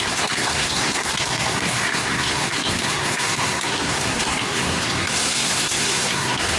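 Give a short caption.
Beaten egg frying on a hot flat-top griddle: a steady, dense crackling sizzle with a few louder spatters now and then.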